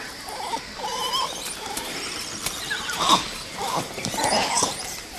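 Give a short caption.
Hanuman (gray) langurs calling, a troop reacting to an infant that has fallen and seems injured.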